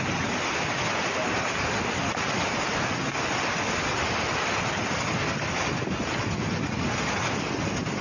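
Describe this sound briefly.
Steady rushing noise of a fast-flowing river, mixed with wind buffeting the microphone.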